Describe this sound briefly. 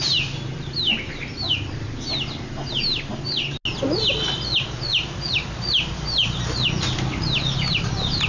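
Chicks peeping steadily.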